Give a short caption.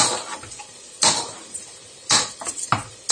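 Hand potato masher working boiled potatoes in a metal saucepan.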